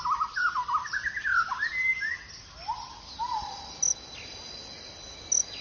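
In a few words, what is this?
birds and insects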